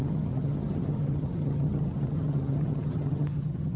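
A small boat running at speed: a steady, loud low rumble of the outboard motor and the hull on the water, mixed with wind on the microphone.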